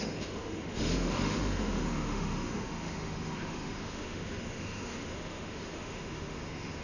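Street traffic noise: a steady rush of vehicles. About a second in, a louder swell with a deep rumble rises and fades over a second or so.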